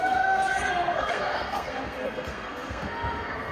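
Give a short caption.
Volleyball being played in a large echoing gym.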